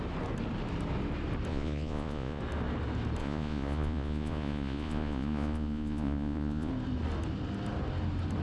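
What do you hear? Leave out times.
Motorcycle engine running under way, with wind rushing over the microphone: a loud, steady drone.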